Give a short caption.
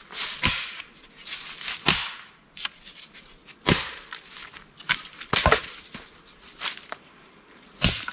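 A 12-inch Tramontina machete chopping into a thick stick of firewood held upright.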